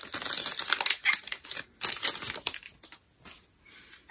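Wrapper of a baseball card pack crinkling as it is torn open and handled. It dies down after about three seconds to a few faint clicks.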